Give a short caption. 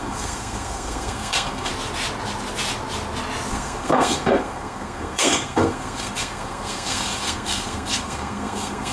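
Someone moving about a kitchen: scattered light knocks and taps.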